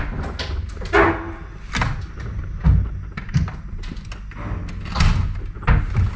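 Sliding glass balcony door being handled and slid open: a string of irregular clicks, knocks and thumps from the latch and frame, with a low rumble along its track.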